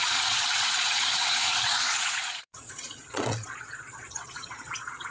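Kai murukku (rice-flour spirals) deep-frying in hot oil: a dense, steady sizzle that cuts off suddenly about two seconds in. It gives way to a much quieter, sparser sizzle, with a soft knock about a second later as a slotted ladle turns the pieces. The quieter oil noise goes with the murukku being nearly done.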